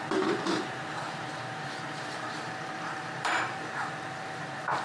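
Bowl and utensil knocks and clinks while puri dough is mixed with water: two sharp clinks close together near the start, a louder one about three and a half seconds in, and a lighter one near the end, over a steady background hum.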